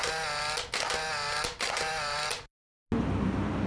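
Camera shutter clicks, about five sharp ones spaced under a second apart, over a held pitched tone. It cuts off suddenly, and after a short gap a steady hiss with a low hum follows.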